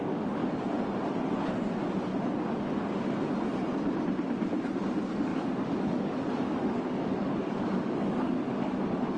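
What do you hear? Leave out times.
Freight train of autorack cars passing close by: a steady, loud rumble of steel wheels rolling over the rails.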